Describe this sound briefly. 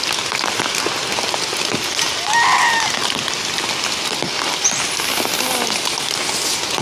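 Steady rain falling, with many sharp drop ticks landing close by at irregular intervals.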